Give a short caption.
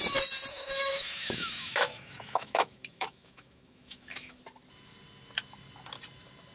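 Abrasive cutting disc grinding through a steel bar: a steady, hissing cutting noise with a whine that wavers in pitch as the load changes.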